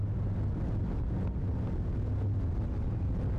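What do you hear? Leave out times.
Air-cooled flat-six engine of a 1980 Porsche 911 SC racing at high revs, heard loud from inside the cabin.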